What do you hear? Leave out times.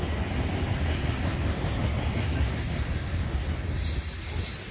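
Loaded covered hopper cars of a freight sand train rolling past close by: a steady heavy rumble of steel wheels on the rails, with high-pitched wheel noise coming and going several times.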